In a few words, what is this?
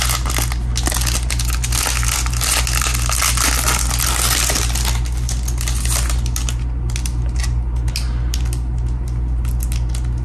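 foil wrapper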